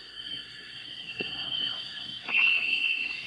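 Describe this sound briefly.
Jungle ambience.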